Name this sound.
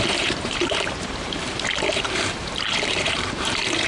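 water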